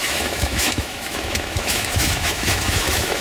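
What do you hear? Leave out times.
Irregular footsteps of hikers' boots on the rocky, partly snow-covered floor of a narrow trench.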